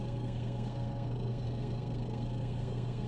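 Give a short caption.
Lapidary end lap sander running: a steady electric-motor hum. A hard stone on a dop stick is held against its new, wet sandpaper disc, taking a light cut, with a soft hiss over the hum.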